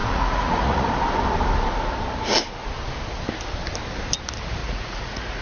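Wind buffeting the microphone in a steady low rumble, with a sharp click about two and a half seconds in.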